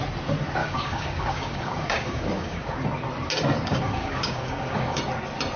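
Utensils clinking against dishes: several sharp, irregularly spaced clinks and taps over a low, steady background.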